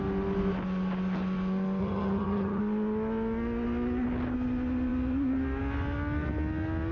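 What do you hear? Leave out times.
Kawasaki Z900 inline-four engine running hard at speed.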